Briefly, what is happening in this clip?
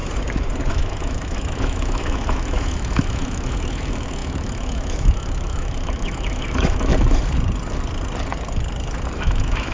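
Mountain bike rolling over a narrow dirt singletrack: tyre noise with scattered clicks and rattles from the bike, over a low wind rumble on the microphone.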